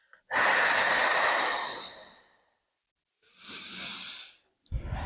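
A woman's long exhale through the mouth, loudest at the start and fading over about two seconds, then a quieter breath about three and a half seconds in, while she holds an abdominal curl-up. A short low rumble comes near the end.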